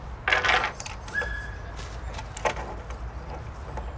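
Handling noise as a bundle of string lights in a plastic bag is lifted out of a plastic storage tote and set on a wooden picnic table: a loud rustle with clinking about half a second in, then a sharp click near three seconds.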